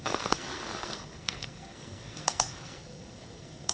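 A few faint, scattered clicks from a computer mouse and keyboard over near silence.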